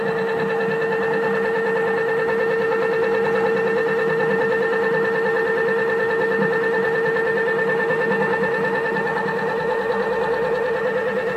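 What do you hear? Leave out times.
Heavy flywheel spinning fast on its pivot shaft in a homemade rig, giving a steady mechanical hum and whine with a rapid flutter.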